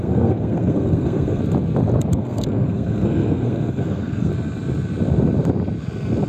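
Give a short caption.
Wind buffeting the microphone of a phone carried on a moving bicycle: a loud, fluttering rumble.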